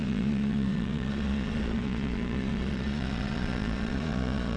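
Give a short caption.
Onboard sound of a 2019 Aprilia Tuono's V4 engine running hard on track in third gear, over a steady rush of wind. Its pitch falls as the bike slows for corners and climbs again as it accelerates out, several times over.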